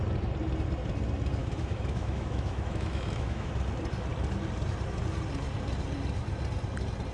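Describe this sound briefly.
Surface-drive mud boat motor running steadily under way on the creek.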